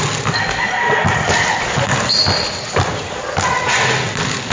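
Basketballs bouncing on a court floor: a string of sharp thuds at uneven spacing, from more than one ball being dribbled at once.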